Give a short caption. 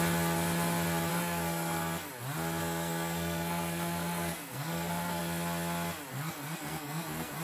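Two-stroke petrol chainsaw with a 55 cm bar being revved.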